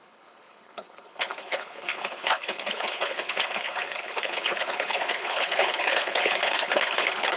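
Addi 46-needle circular knitting machine being hand-cranked: the plastic needles run through the cam track with a rapid clicking clatter. It starts about a second in and grows louder and busier as the cranking gets going.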